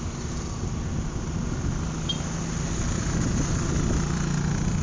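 Road noise from a moving motorbike: steady engine hum and passing traffic, with wind hiss on the microphone. A brief high-pitched chirp sounds about two seconds in.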